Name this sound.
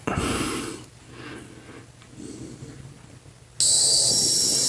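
ultrasonic tweeter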